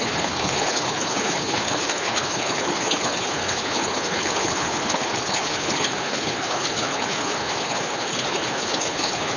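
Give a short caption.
Steady rain falling on foliage, sheds and roofs, with scattered drops striking close by.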